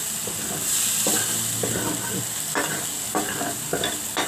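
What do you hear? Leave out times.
A large metal spoon stirs and scrapes a spice paste around a thick stainless-steel frying pan, with frequent sharp scrapes and clicks against the pan. Under them, the oil-ground spice paste sizzles steadily as it fries.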